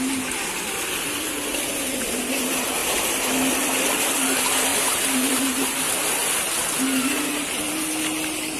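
Steady rush of running water, swelling slightly in the middle. A low hum steps back and forth between two pitches behind it.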